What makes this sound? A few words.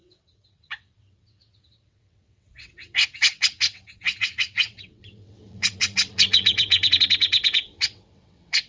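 bulbul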